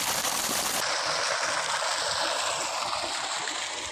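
Water gushing from the outlet of a 3-inch pipe into a field channel, driven by a 7.5 hp DC solar pump at full delivery. It is a loud, steady rush that drops abruptly about a second in, leaving a fainter steady rush that fades away.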